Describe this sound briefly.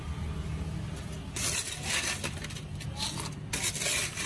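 Ice cubes clattering as they are scooped from a plastic cooler and dropped into a plastic drink cup, in about four separate bursts of rattling, over a steady low hum.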